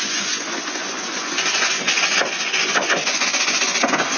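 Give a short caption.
A small bristle brush scrubbing plastic sink-drain parts.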